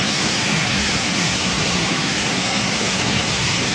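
Steady rushing water noise as water washes over gravel in a plastic gold pan.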